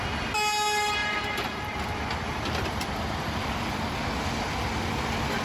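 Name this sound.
vehicle horn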